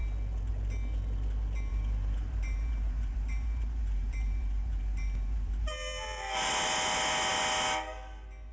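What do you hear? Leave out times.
EMD F40PH diesel locomotive approaching slowly.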